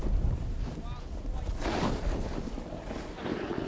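Wind buffeting a GoPro's microphone during a run through deep powder snow, with a rush of sliding snow about two seconds in and again near the end.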